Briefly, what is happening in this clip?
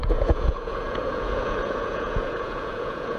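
Pool water heard with the microphone underwater.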